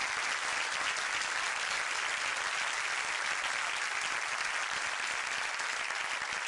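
Audience applauding: a dense, steady round of clapping.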